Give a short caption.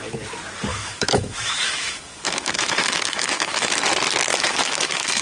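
Camp food-prep handling noises.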